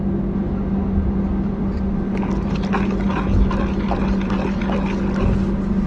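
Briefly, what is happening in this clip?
A pot of sauce being stirred with a metal ladle in a steel stockpot.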